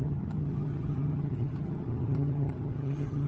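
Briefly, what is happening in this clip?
Steady low background hum, with a few faint clicks from the buttons being pressed on a gaming headset's earcup.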